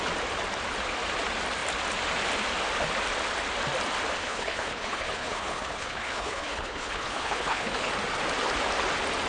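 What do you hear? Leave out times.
Steady rain, a continuous even hiss with faint scattered drop ticks.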